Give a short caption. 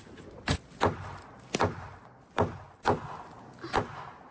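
Wood being chopped with a hand tool.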